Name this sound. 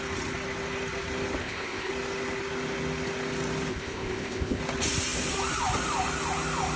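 siren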